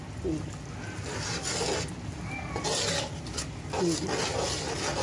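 Metal spatula stirring and scraping a thick spiced tomato-and-yogurt masala against the sides of an aluminium pot, in several rasping strokes.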